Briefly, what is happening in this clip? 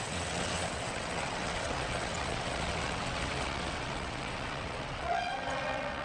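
Class 37 diesel locomotive, its English Electric V12 running, passes close hauling two unpowered Class 20 locomotives.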